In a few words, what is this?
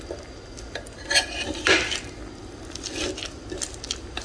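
spoon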